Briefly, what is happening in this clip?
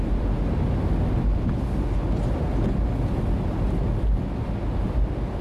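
Steady low rumble of a vehicle's engine and tyres on a slushy, snow-covered road, heard from inside the vehicle.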